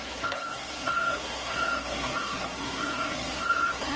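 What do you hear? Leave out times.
Volvo EC160DL excavator's diesel engine running under work.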